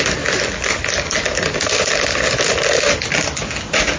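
Plastic bags crinkling and rustling in quick, irregular clicks as hands rummage through them for the next packet of soft-plastic lures.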